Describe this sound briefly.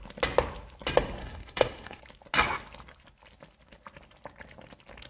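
A spatula scraping and knocking in a pan of simmering fish curry as gravy is spooned over tilapia fillets.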